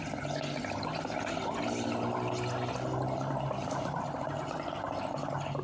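Air blown through a drinking straw into a small cup of watery yellow paint, bubbling and gurgling steadily with many small pops as the froth builds up.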